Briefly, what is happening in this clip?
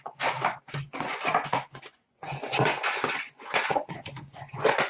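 Hands handling a cardboard hockey card box and trading cards: irregular rustles, scrapes and taps, one after another with short gaps.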